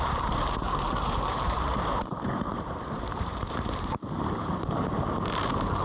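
Consumer fireworks being set off: a steady rushing noise throughout, with two sharp bangs about two seconds apart midway.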